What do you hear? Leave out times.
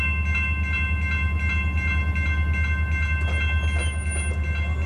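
Approaching diesel freight locomotive, an EMD SD40-2, sounding its air horn for the crossing.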